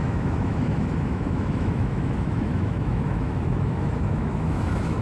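Steady low outdoor rumble, wind on the microphone or distant traffic, with no distinct events; any whir from the hand-held fidget spinner's bearings does not stand out above it.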